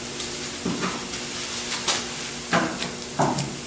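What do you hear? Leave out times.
Plastic spreader dabbing and scraping short-strand fiberglass filler into the welded seams of a car's trunk floor pan: irregular soft scrapes and taps, with a steady hum underneath.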